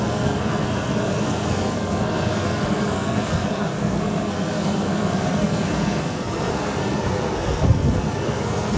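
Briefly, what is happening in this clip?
Bucket truck's engine running steadily to power the Altec AM55-MH aerial boom as it is swung and lowered, with a steady hum.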